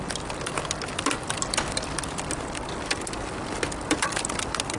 Soundscapes > Nature
The crackling of a frozen river. The crackling of ice.
crackling, frozen, ice, river